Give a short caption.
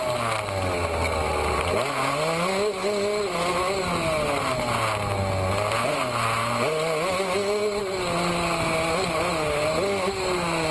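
Yamaha YZ125 dirt bike's 125 cc two-stroke single engine under way.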